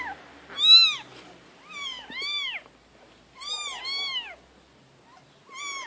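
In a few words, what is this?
kitten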